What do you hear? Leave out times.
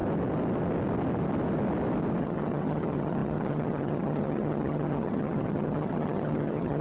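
Mooney M20C light plane in cruise flight: a loud, steady drone of its engine and propeller mixed with wind rushing over the microphone, unchanging throughout.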